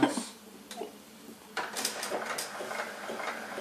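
Keurig coffee maker dispensing hot water. It starts about two seconds in as a steady hiss with faint ticks about three or four times a second.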